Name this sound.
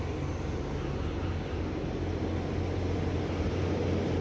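engine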